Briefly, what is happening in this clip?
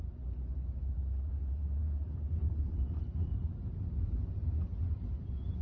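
Steady low rumble of a Hyundai Verna's 1.6 CRDi four-cylinder diesel and the road under way, heard from inside the cabin.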